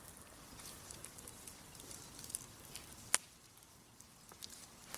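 Wood campfire crackling with scattered small snaps and pops, and one sharp, much louder pop a little over three seconds in.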